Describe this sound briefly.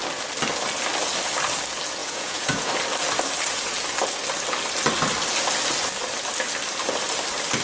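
Marinated chicken pieces frying in hot oil in a pan: a steady sizzle with scattered crackles and a few light knocks.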